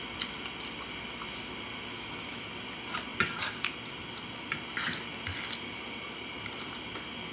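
Metal fork scraping and clinking against a ceramic plate while gathering and twirling spaghetti, in two short bursts about three and four and a half seconds in, with a few lighter clicks, over a steady background hiss.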